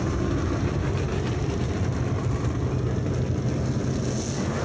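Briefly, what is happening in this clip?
Several dirt-track stock car engines running together in a steady, loud drone.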